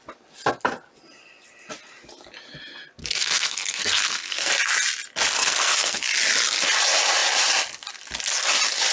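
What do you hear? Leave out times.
Clear plastic wrapping crinkling and tearing in irregular bursts as a sealed trading card box is unwrapped by hand.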